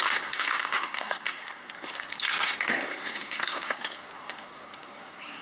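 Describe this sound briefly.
Footsteps crunching over rubble and broken debris, coming in a few irregular bursts of crunches and crackles.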